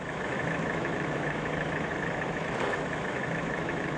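Steady background noise of a vehicle engine running, with a thin, steady high-pitched tone over it.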